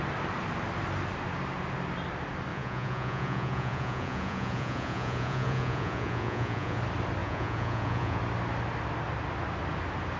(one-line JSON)
{"title": "Tehran Province, Tehran, Dead End, Iran - Traffic", "date": "2013-07-29 00:39:00", "latitude": "35.73", "longitude": "51.42", "altitude": "1314", "timezone": "Asia/Tehran"}